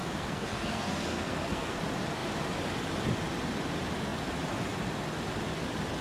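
Steady noise of street traffic from cars queued and moving slowly through an intersection, an even hiss and low rumble that swells briefly about three seconds in.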